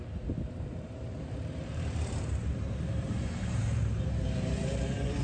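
A procession of motorcycles riding past at low speed, their engines rumbling and growing louder as the bikes draw near.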